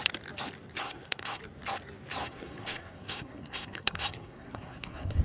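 Aerosol spray-paint can hissing in many short bursts, two to three a second, as teal paint is dusted through a stencil. A low rumble comes near the end.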